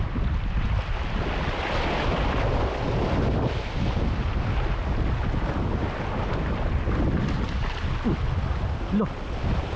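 Wind buffeting the microphone in a steady low rumble, over sea waves washing at the shore.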